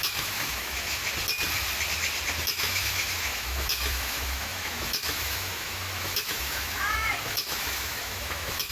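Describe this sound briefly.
Hydraulic ram pump running.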